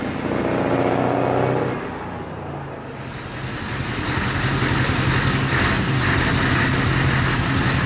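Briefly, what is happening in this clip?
Heavy truck diesel engines running as trucks drive past one after another, including a Scania tractor unit.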